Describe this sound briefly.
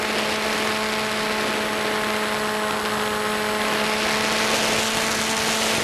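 Onboard sound of an FPV model aircraft's motor and propeller: a steady hum at a nearly constant pitch. A few brief rushes of wind noise hit the onboard microphone.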